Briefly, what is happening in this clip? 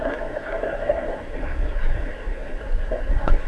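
Swimming-pool water heard from below the surface, muffled as if through a submerged camera.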